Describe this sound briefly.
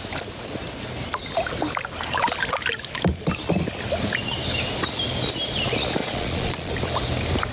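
Kayak paddle strokes splashing and dripping in calm river water beside the boat.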